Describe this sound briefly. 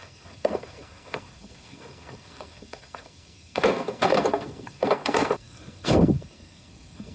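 Handling knocks and clatters as the blower housing cover of a Briggs & Stratton Intek V-twin engine is lifted and set in place over the flywheel fan.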